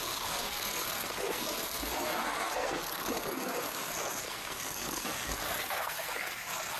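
Lion cubs and a honey badger scuffling in wet marsh grass: a steady rustling, splashing noise with short growls and snarls mixed in.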